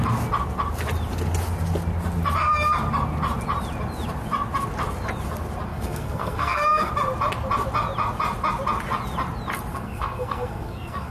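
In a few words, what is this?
chicken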